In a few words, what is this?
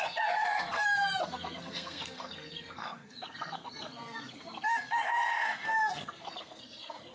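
rooster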